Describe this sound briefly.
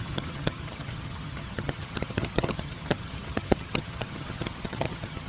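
Heavy rain falling steadily.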